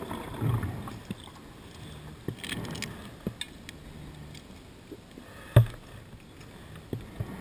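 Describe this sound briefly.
Water sounds in uneven swells that come and go.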